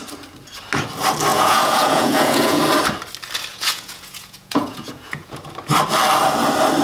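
A wooden-body smoothing plane cutting along a board in long planing strokes, a rasping hiss of the blade taking shavings, about three passes with short pauses between. Just before the first stroke there are a couple of faint taps.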